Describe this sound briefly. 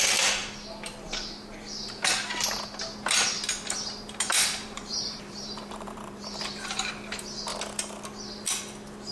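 Irregular clicks, clacks and knocks as a compound bow is handled in a bow press, with its metal press parts and fittings being adjusted. A steady faint hum runs underneath.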